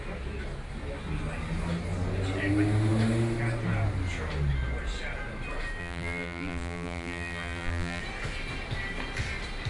Zhongzheng Road - in the street
Traffic Noise, Sony PCM D50 + Soundman OKM II
Zhongli City, Taoyuan County, Taiwan, August 2013